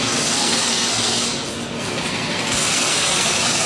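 Tool noise on a truck assembly line: a steady hiss in two spells, each a second or more long, with a brief dip about two seconds in.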